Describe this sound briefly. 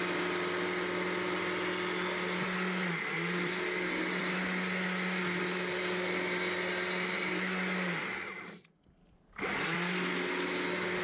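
Chainsaw with a narrow carving bar cutting into a small frozen log, running at a steady pitch.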